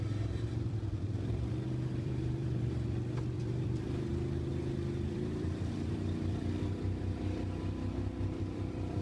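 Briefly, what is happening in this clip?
Gatortail surface-drive mud motor running hard, pushing the boat along.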